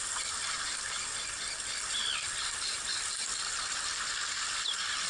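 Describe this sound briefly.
Steady rush of running water.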